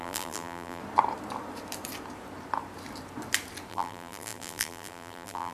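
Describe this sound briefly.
Kitchen food-prep sounds: irregular sharp clicks and taps of utensils, some ringing briefly.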